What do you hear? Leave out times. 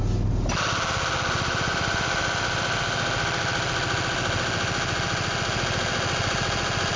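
Powered pump of a body-straightening puller running, a loud, steady, rapid mechanical rattle as the rear of a car body is pulled.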